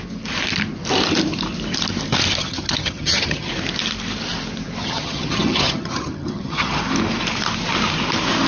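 Irregular clicks, knocks and rustling from plastic toys being handled and moved about on a cloth-covered floor.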